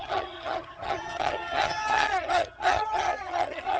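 A men's lacrosse team yelling and shouting together in a huddle, many raised male voices overlapping in a continuous hype-up roar.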